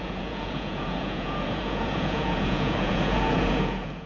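Steady rushing ambient noise that grows slightly louder, then fades out near the end.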